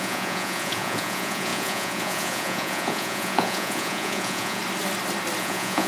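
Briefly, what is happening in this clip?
Steady rush of running water, like a tap, with a few short sharp taps of a steel knife against a plastic cutting board as a hagfish is filleted.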